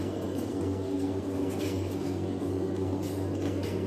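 Large axial fans of a tea factory's withering troughs running with a steady low hum. The fans blow air through the tea leaves to dry out their moisture.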